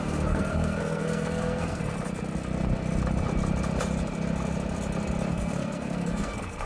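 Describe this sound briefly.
A motor vehicle's engine running steadily at speed.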